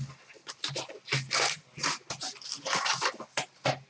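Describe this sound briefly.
Hockey card packs being torn open by hand: quick, irregular bursts of crinkling and ripping wrappers, with sharp clicks and rustles as the card stacks are handled.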